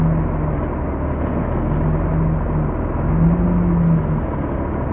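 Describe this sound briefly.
Komatsu D31P crawler bulldozer's diesel engine running under load while spreading dirt.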